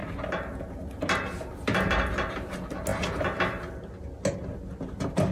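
Scattered light clicks and handling noise from insulated wire spade connectors being pushed onto the terminals of a dryer's replacement thermal fuse.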